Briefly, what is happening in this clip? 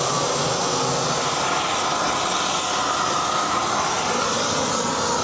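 Hand-held propane torch, fed by a hose from a gas cylinder, burning with a steady hiss as it is used to flame-char timber posts.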